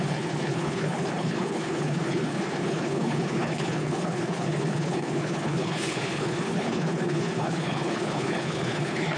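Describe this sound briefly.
Diesel engine of a truck-mounted hydraulic crane running steadily.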